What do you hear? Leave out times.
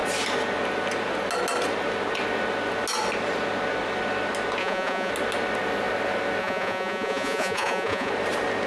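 Metal spoon clinking and scraping against a small aluminium saucepan and tapping on a plate as sauce and mussels are spooned out.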